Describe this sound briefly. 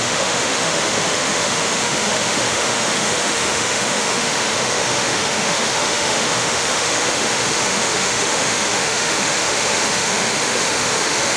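Water rushing over rocks in a shallow mountain stream: a steady, even rush.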